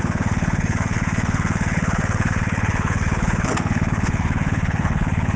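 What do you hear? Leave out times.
Kohler engine of a Scotts lawn tractor running steadily.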